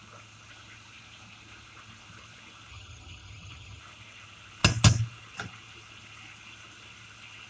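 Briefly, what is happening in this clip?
Chicken pieces sizzling in a frying pan, a steady hiss, while a slotted spatula stirs them and knocks against the pan several times.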